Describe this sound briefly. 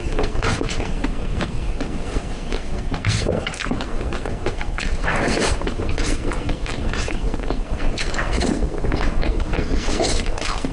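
Close-miked eating of a soft cream layer cake: wet chewing and lip smacks, with a metal spoon scooping into the cake.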